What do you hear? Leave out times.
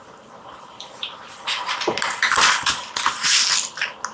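A kitten pouncing on and batting a small cloth toy across tatami mats: irregular scuffs, scratches and taps of paws and claws on the straw matting.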